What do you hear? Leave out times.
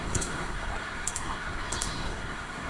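Computer mouse button clicked several times, the clicks often in quick pairs, while folders of sequencing reads are added in the software.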